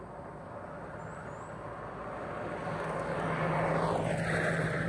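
Radio-controlled cars running on a dirt track, a steady engine-and-tyre noise that grows louder and peaks about four seconds in.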